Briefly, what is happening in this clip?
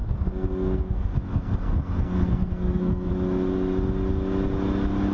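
Race car's engine heard from inside its stripped cockpit, running loud on track.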